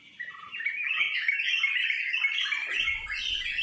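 Birds chirping in a busy chorus of many short, overlapping calls, with a thin steady high tone above them and a low rumble joining about three seconds in.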